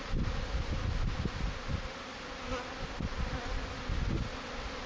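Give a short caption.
Many honeybees buzzing in flight around their hives, a steady hum from a high level of flight activity, with now and then a single bee passing close by in a short rising-and-falling buzz. Loud low rumbles swell and fade several times over the hum.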